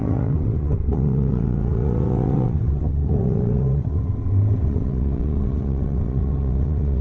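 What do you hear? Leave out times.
Built Chevrolet Camaro's engine with an aftermarket cam, heard from inside the cabin.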